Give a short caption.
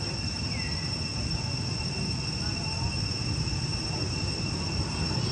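Cicadas droning in one unbroken, high-pitched tone over a low steady rumble, with a few faint short chirps.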